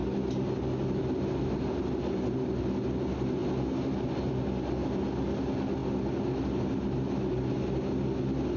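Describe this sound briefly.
Turboprop engines and propellers of a DHC-8 Q400 heard from inside the cabin beside the propeller.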